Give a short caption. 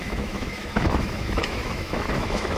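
Mountain bike riding fast down a rocky trail: tyres rumbling and crunching over stones and roots, with wind buffeting the microphone and a few sharp knocks from the bike.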